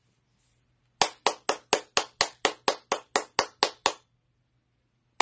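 A person clapping her hands, a quick run of about thirteen claps at about four a second, then one single clap near the end.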